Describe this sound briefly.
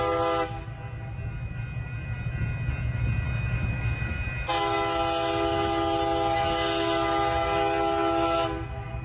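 A train horn sounding a chord of several notes in two long blasts.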